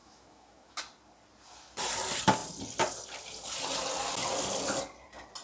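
Water poured into a hot stainless steel wok of stir-fried napa cabbage, hissing and sizzling for about three seconds from about one and a half seconds in, with two sharp knocks of the metal spatula against the wok.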